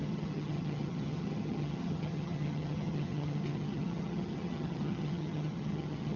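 Cabin noise of a Boeing 737-800 taxiing slowly with its CFM56-7B jet engines at idle: a steady low hum, heard from inside the cabin.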